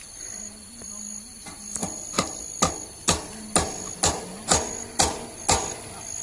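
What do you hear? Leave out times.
Claw hammer driving fence staples into a wooden post to fasten barbed wire.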